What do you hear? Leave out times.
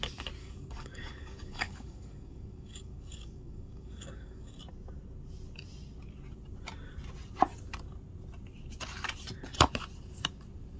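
Handling noise of plastic sunglasses and a playing card: scattered faint clicks and rustles.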